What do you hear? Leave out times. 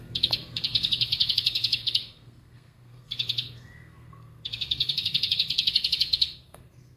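Plain prinia (ciblek sawah) singing in its 'ngebren' style.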